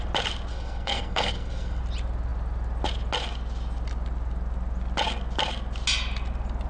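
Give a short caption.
Pileated woodpecker pecking at a suet block and seed on a wooden platform feeder: sharp knocks, some single and some in quick runs of two or three.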